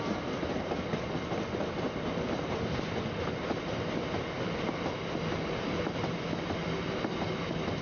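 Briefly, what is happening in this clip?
Long rake of loaded open box wagons on a freight train rolling steadily past, wheels clattering over the rail joints in a continuous rumble.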